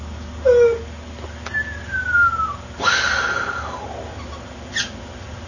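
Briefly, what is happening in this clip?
Parrot calls over a steady low hum.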